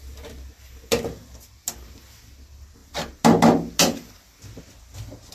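Metal ladle knocking against a metal serving tray and cooking pot: a few separate sharp clanks, the loudest cluster about three and a half to four seconds in.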